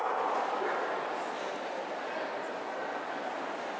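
A dog barking, loudest in the first second, over the steady chatter of a crowded show hall.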